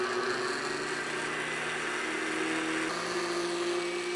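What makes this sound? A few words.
blender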